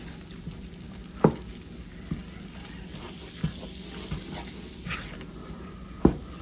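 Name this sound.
frying pan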